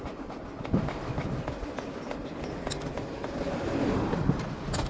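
Mountain bike rolling along a paved lane: tyre rumble and wind on the microphone, with frequent small clicks and rattles from the bike.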